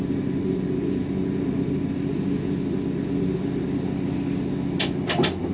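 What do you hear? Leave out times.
Class 150 diesel multiple unit heard from the driver's cab: its underfloor Cummins diesel engines running steadily with the rumble of wheels on track.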